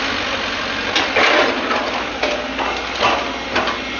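Loaded light dump truck's diesel engine running as the truck drives away along a dirt track, a steady low hum broken by several short, louder clattering bursts, the loudest about one and a half seconds in.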